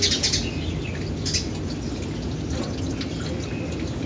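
Small chocolate chips pattering onto a sheet of pastry dough as they are scattered by hand: a quick run of light ticks at the start and another brief one about one and a half seconds in, over a low steady hum.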